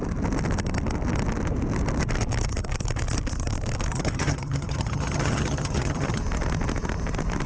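Mountain bike descending a rough dirt trail at speed: wind rushes steadily over the camera microphone, and the tyres and frame rattle over the ground in a constant run of small knocks.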